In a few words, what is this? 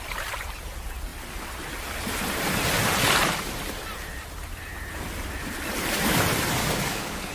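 ocean waves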